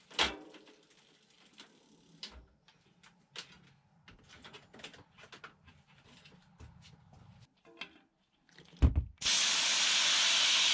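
Small clicks and knocks of a mountain bike's rear wheel being handled and taken out of the frame, then a thump. After that comes a loud, steady hiss of air let out of the wheel's inner tube for about two seconds, which cuts off sharply.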